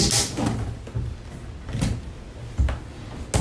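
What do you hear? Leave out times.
Plastic drinker cups snapping onto the plastic grid wall of a partridge cage: a handful of sharp clicks.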